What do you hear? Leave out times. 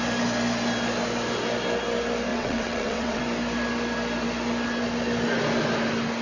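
A restored 1976 Hoover Junior upright vacuum cleaner running with a steady hum as it is pushed over a carpet. It is running as it should be.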